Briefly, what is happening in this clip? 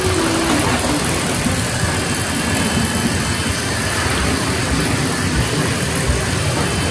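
Tri-ang Hornby 00-gauge model train running on the layout: a steady motor hum and the rumble of wheels on track.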